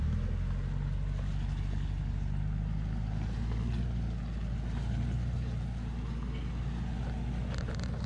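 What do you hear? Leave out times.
A heavily loaded log truck's engine running under load as it crawls along a muddy dirt track: a steady low hum whose pitch steps up a couple of times, with a few brief clicks or knocks from the truck along the way.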